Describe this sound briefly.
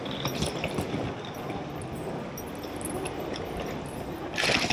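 Train station concourse ambience.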